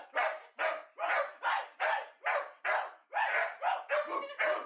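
A dog barking in a fast, unbroken run of short, loud barks, about two and a half a second.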